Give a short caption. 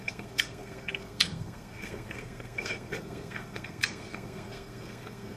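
Close-miked chewing of a mouthful of corn kernels.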